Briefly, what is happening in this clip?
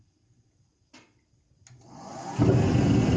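A few light clicks.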